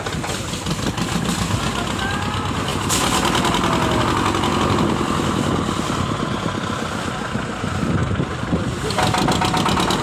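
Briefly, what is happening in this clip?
Fishing boat's engine running steadily, with wind and rushing water.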